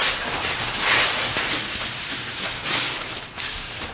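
Paper towel rubbing wood stain into a rift-cut white oak beam, swishing in repeated strokes about once a second.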